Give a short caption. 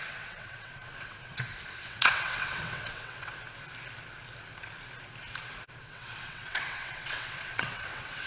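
Pickup ice hockey play.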